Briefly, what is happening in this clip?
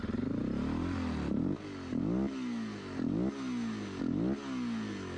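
Honda XR650L single-cylinder four-stroke engine idling.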